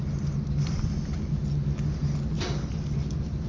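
A goat licking and nibbling a person's fingers: faint wet mouth clicks, the clearest about a second in and near three seconds, over a steady low hum.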